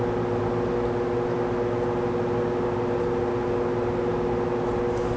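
Steady hum of a large electric fan running: an even whir with two held tones.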